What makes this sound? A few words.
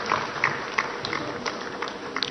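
applause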